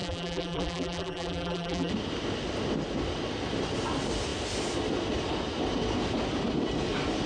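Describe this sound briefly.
Electric commuter train running along the track, heard from inside the carriage: a steady rumble of wheels on rail with the clickety-clack of rail joints.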